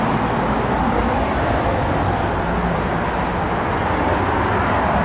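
Steady, loud rushing background noise with no distinct events.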